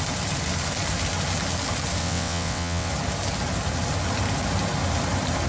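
Kitchen exhaust fan running steadily and kind of loud with a low drone, over chopped green onions sizzling in hot oil in a stainless steel frying pan.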